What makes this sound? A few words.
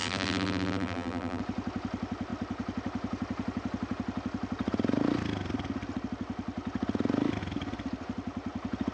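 motorcycle engine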